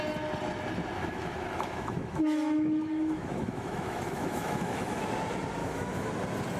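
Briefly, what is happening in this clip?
GT22 diesel locomotives and their passenger coaches passing each other, the train rumbling on the rails with a steady low engine hum.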